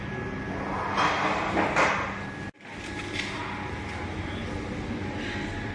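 Steady hum of shop machinery, with a louder rush of noise between about one and two seconds in. The sound cuts out abruptly for a moment about two and a half seconds in.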